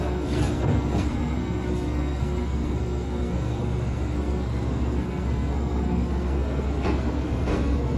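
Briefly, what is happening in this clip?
JNR-era electric commuter train pulling out of a station: a steady motor hum that rises slightly as it gathers speed. Now and then a wheel clicks over a rail joint.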